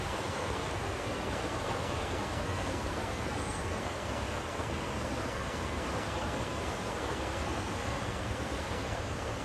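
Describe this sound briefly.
Floodwater of the swollen Delaware River rushing steadily.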